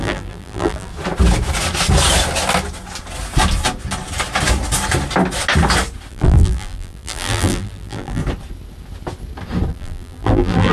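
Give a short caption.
A fiberglass icebox liner being worked loose and lifted out of its wooden cabinet: irregular knocks, thumps and scraping of fiberglass against wood, in clusters with short pauses.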